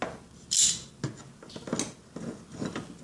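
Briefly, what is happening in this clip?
Irregular metallic clicks, clinks and a brief scrape of pliers being handled and the metal lock ring of a fuel pump module being worked on the fuel tank, with the ring refusing to seat over the new tank seal.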